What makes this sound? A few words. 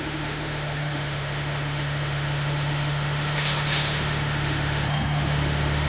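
machine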